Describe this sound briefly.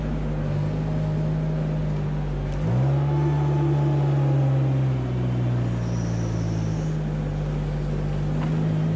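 Engine of a small ride-on barn machine running steadily as it drives along the cow alleys.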